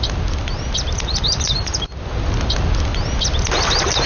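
Small birds chirping in short, repeated calls. About three and a half seconds in, the steady rush of fast-flowing creek water comes in under them.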